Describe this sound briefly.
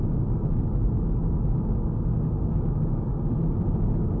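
Steady low rumble of a car driving at highway speed, tyre and engine noise heard from inside the cabin.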